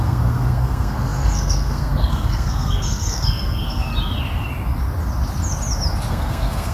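Songbirds chirping, a run of short high calls, each dropping in pitch, from about a second in until near the end. Underneath is a low steady rumble.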